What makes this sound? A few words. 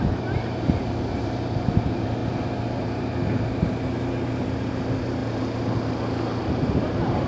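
steam locomotive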